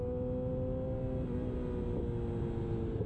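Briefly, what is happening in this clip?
Motorcycle engine running under way at speed, probably a Yamaha R6's inline-four. Its pitch slowly falls, climbs and falls again as the revs change.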